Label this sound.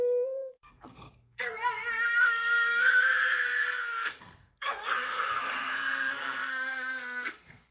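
dog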